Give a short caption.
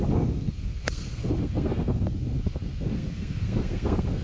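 Wind buffeting the microphone: a loud, steady low rumble with irregular gusts.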